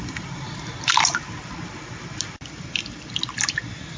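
Pieces of raw meat dropped into a stainless steel pot of water, making a few wet splashes and plops, the loudest about a second in, over a low steady hum.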